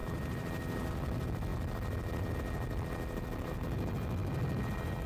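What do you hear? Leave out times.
Helicopter in flight, heard from inside the cabin: loud, steady rotor and engine noise.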